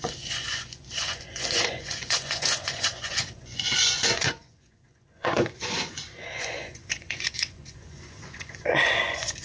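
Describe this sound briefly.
Hands crinkling and tearing a plastic wrapper and rolling paper, with scattered sharp clicks and taps, while rolling a joint.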